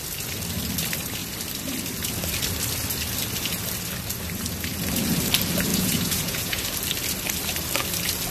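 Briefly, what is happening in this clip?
Steady rain falling close to the microphone, with many small sharp drop hits, and a dog chewing on a whole raw fish nearby.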